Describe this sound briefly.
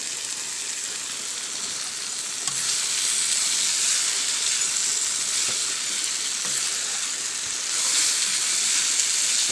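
Fried prawns sizzling in hot oil and tomato masala in a kadai as they are stirred in with a metal ladle.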